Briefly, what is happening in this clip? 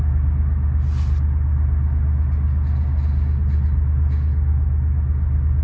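Steady low rumble heard from inside a car beside a train of loaded tank cars.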